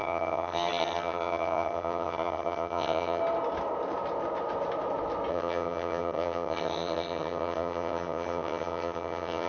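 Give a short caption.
O-gauge model trains running on a layout, including a Lionel GG1 electric locomotive, with freight cars rolling past close by: a steady rolling rumble of wheels on track and motor hum.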